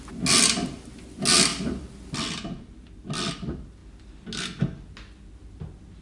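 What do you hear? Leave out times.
Steel flaring tool and brake line being worked in a bench vise: irregular metal clinks and scraping strokes.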